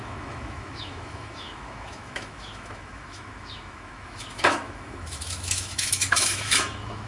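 Metal clank about four and a half seconds in, then a run of clicks and rattles as a Swardman Edwin 2.0 reel mower is tipped down onto its rollers on concrete and its handle lowered. Small birds chirp behind it in short falling notes.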